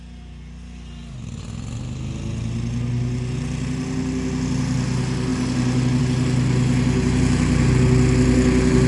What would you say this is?
Sound effects > Other mechanisms, engines, machines
MACHGrdn-Samsung Galaxy Smartphone, CU Lawnmower, Commercial, Slow Pass By Nicholas Judy TDC
A Scag V-Ride III Fuel Injected lawnmower passing by.
Phone-recording, slow, commercial, lawnmower, pass-by